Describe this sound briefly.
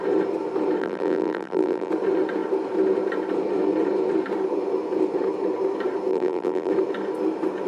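Monu-cut 24-inch cutting plotter running as it cuts sheet material. Its motors drive the cutter carriage and feed rollers, making a steady mechanical whir with fast small fluctuations.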